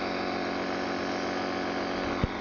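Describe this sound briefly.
Piston-type jet nebulizer compressor running with a steady hum of many even tones.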